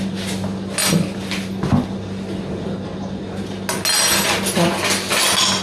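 Hands working at a boiled balut (fertilised duck egg) sitting in an egg cup: two sharp clinks of tableware about a second apart, then about two seconds of crackling and rustling of eggshell and paper tissue.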